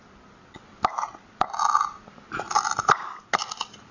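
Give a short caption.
Liquid sounds in a plastic bowl as a dark dipping sauce is made with chili peppers: irregular short splashes and squelches.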